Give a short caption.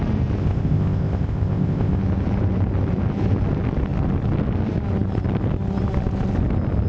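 Electric motors and propellers of a small camera drone, heard up close from the camera it carries: a steady buzzing hum with wind rush.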